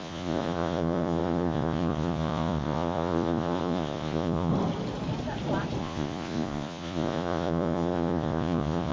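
Thunderstorm: steady heavy rain with rolling thunder rumbling under it, swelling and easing in waves.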